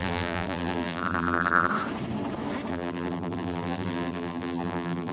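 Cars running amid the noise of an outdoor car meet, with a short, loud burst of noise a little over a second in.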